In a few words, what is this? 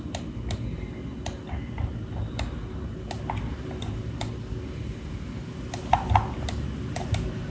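computer mouse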